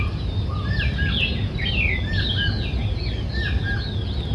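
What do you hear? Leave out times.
Woodland birdsong: several birds chirping and calling at once, one of them repeating a short note over and over, over a steady low rumble.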